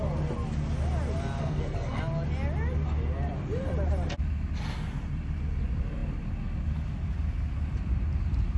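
Excited human voices calling out in rising and falling exclamations over a steady low rumble on the boat. About four and a half seconds in, the voices stop at an abrupt cut, and only the low rumble goes on.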